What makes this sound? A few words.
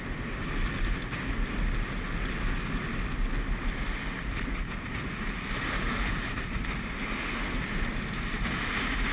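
wind noise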